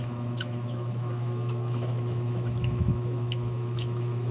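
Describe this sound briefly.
A person eating ripe mango from a spoon: a few faint mouth clicks and smacks over a steady low hum.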